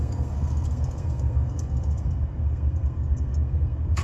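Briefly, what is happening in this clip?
Goodman package heat pump in its defrost cycle.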